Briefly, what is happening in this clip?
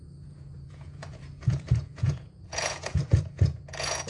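Robin NB260 26 cc two-stroke brush cutter engine being pull-started.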